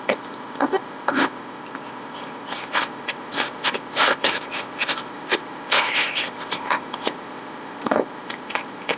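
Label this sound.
card box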